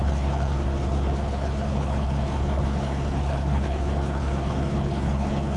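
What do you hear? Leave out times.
A light aircraft's piston engine and propeller droning steadily, heard inside the cockpit; its pitch shifts slightly a few times.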